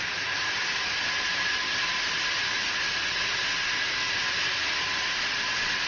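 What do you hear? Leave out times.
Wire netting machinery running: a loud, steady hiss-like mechanical noise with a few faint high steady tones in it.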